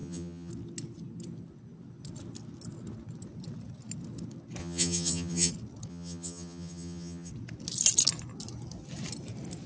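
Metal tags on a dog's collar jingling as the dog shakes and gets up, with scattered light clinks and two louder bursts of jingling, about five and eight seconds in, the second the loudest.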